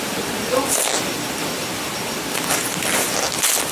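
Polyurethane foam squishy toys being squeezed and handled in quiet, with a brief soft rustle about a second in and a louder hiss near the end.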